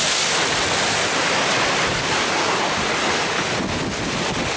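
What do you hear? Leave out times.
Strong wind buffeting the microphone over water rushing and spraying along the hull of a J80 sailboat sailing fast: a loud, steady rush of noise.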